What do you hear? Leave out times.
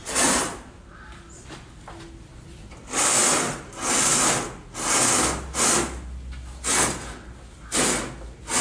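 Canopy mosquito net curtains being pulled and slid along their overhead frame: about twenty short rasping swishes at irregular intervals.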